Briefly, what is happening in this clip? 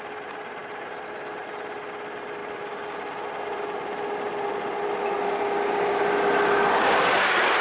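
A motor vehicle approaching.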